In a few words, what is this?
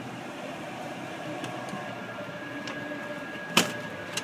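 cordless ratchet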